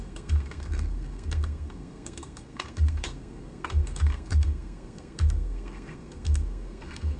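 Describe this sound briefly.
Computer keyboard keys being pressed in irregular short runs as shortcuts are typed, each keystroke a sharp click with a low thump.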